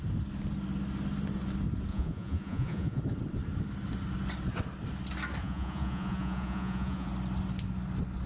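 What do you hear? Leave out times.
A motor running steadily with a low, even hum, with a few sharp clicks over it.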